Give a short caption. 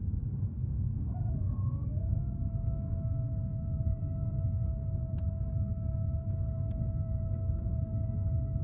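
Airbus A350-900 cabin noise on descent: a steady low rumble of its Rolls-Royce Trent XWB engines and airflow.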